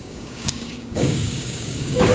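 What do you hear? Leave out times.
Seoul Subway Line 9 train noise in a tunnel.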